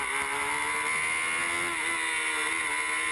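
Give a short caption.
Open-wheel single-seat race car engine heard on board while it laps a cone course, the revs repeatedly dropping and climbing again through the corners and straights.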